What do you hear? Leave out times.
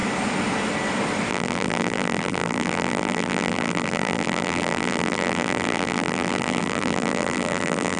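UniVac industrial vacuum loader running steadily: an even rush of air from its vacuum blower under a low hum and a thin, constant high whine.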